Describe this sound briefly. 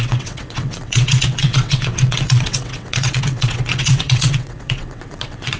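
Typing on a computer keyboard.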